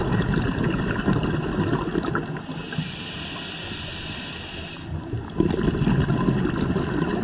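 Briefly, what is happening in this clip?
A scuba diver breathing through a regulator underwater.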